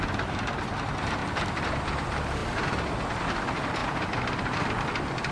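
Steady road-traffic noise from cars on the bridge roadway, an even rumble and hiss with faint irregular ticks.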